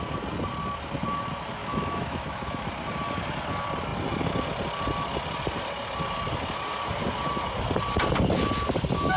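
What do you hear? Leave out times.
Flatbed delivery truck backing up slowly with its reversing alarm beeping steadily and its engine running.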